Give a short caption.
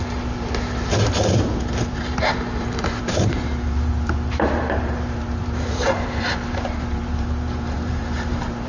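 Sharpened wood chisel scraping and cutting old windshield urethane off the metal pinch weld of the windshield opening, in irregular strokes with scattered clicks, over a low steady hum.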